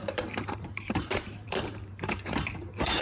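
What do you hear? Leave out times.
Metal kitchenware on an aluminium pressure cooker: scattered clinks and scrapes of a steel spoon against the pot.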